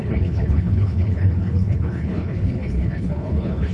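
Tram running, heard from inside the passenger car: a steady low rumble, with passengers talking over it.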